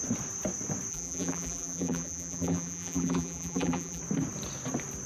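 Footsteps on the wooden boards of a dock at a steady walking pace, a little under two steps a second, under a steady high-pitched insect chorus from the marsh grass.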